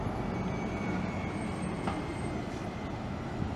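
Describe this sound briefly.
Double-decker bus driving past close by and pulling away, its engine running steadily with a faint high whine over the road noise.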